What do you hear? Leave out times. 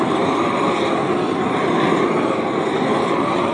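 Long-wand propane torch running with a steady rushing hiss as its flame chars dry wooden stair treads.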